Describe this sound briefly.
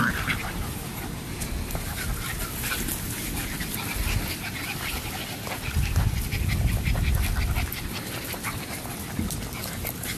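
Young Boxer puppies panting and whimpering.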